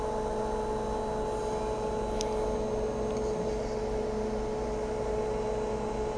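Steady electrical hum from an amplifier test bench: one steady mid-pitched tone with fainter overtones over a low hum.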